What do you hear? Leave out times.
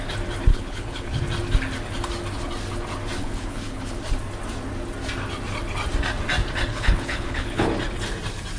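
French bulldog panting, short open-mouthed breaths one after another, over a steady low hum.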